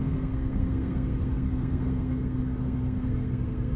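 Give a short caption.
Motorcycle engine running steadily at a cruise of about 95 km/h, heard through a helmet-mounted lavalier mic along with wind and road rumble.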